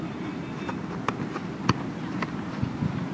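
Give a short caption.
A football being struck by a player.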